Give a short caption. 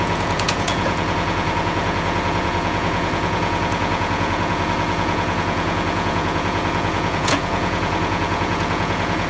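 Tractor engine running steadily, powering a hydraulic log splitter, with a few sharp knocks and cracks as the splitter works.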